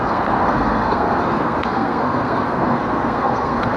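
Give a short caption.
Great spotted woodpecker pecking at a cobnut wedged in tree bark.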